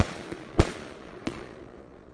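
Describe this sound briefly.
Aerial fireworks going off in rapid, irregular succession.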